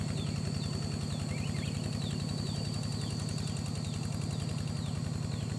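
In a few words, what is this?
bird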